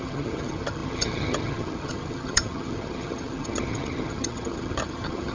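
A handful of faint, light clicks as a 10 µF capacitor's wire leads are worked into the socket of a Hameg HZ65 component tester, over a low steady hum.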